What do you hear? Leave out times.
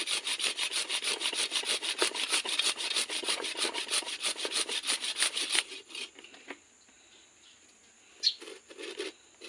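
A curved hand pruning saw cutting through an anting putri (Wrightia religiosa) stem in rapid back-and-forth strokes.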